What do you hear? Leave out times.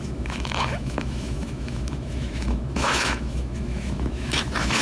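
Fingers crumbling and snapping apart dry pressed slabs of scouring-cleanser powder and gym chalk: an irregular run of soft crunches and crackles, with a few louder crumbles now and then.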